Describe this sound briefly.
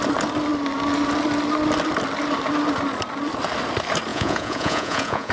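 Lectric XP 3.0 e-bike riding on a rough desert trail: the rear hub motor whines under power, its pitch shifting a little with speed, over the steady noise of fat 20-by-3-inch tyres on gravel and frequent sharp rattles and clicks from the bike.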